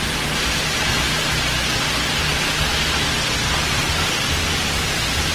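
Diced potatoes frying in a skillet, a steady sizzle, over a low steady hum.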